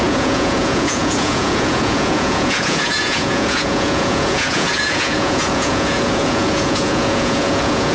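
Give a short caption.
Loud, steady mechanical rumble with scattered clicks and knocks.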